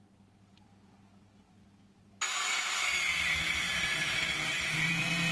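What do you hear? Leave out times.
A couple of light clicks while a steel angle bar is marked out.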